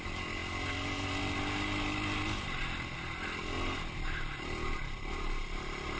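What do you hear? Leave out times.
Dirt bike engine running under way, its pitch rising and falling again and again with the throttle and gear changes, picked up by a helmet-mounted camera.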